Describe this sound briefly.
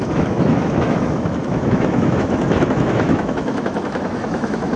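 MAN four-axle dump truck driving slowly over gravel: diesel engine running with tyres crunching on the stones.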